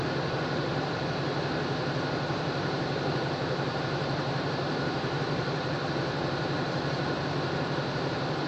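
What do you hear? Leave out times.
Diesel locomotive idling while standing still, a steady engine hum with several constant whining tones above it and no change in pace.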